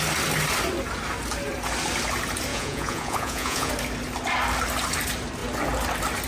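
Water poured from a steel pan into a big aluminium pot of tomatoes, then gloved hands sloshing and swishing the tomatoes around in the water to wash them, a little louder about four and a half seconds in.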